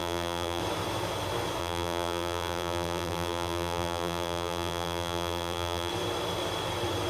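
Steady running hum and hiss heard inside a 1977 Hitachi traction elevator car as it travels upward between floors, with a faint, even high whine over it.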